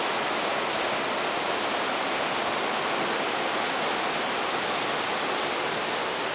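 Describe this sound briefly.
Steady rushing of a fast river current, the water churning over a riffle of white water.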